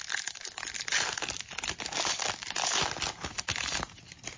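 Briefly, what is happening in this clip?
Foil wrapper of a Magic: The Gathering collector booster pack being torn open and crinkled by hand.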